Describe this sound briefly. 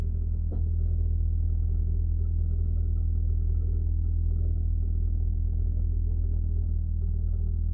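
Rally car engine idling steadily, heard from inside the cabin as a constant low hum.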